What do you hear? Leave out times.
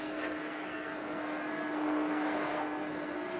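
Jet engines of a Boeing 747-400, four General Electric CF6 turbofans, running at low power as the airliner rolls out along the runway after landing: a steady rushing roar with a steady whine.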